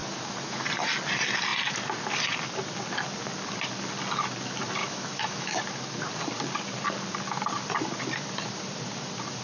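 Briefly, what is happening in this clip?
Raccoons crunching and chewing dry pet kibble: faint scattered crunches and clicks.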